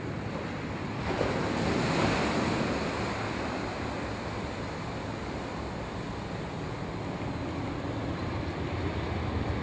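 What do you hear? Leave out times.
Surf breaking steadily on the beach.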